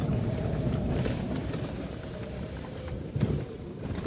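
A car driving slowly, heard from inside: a steady low road and engine rumble that fades gradually as the car slows, with a single brief thump about three and a half seconds in.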